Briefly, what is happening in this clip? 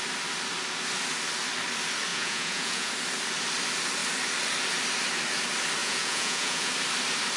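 Combine harvester harvesting corn with a tractor and grain cart alongside: the steady running of the combine's engine and threshing machinery.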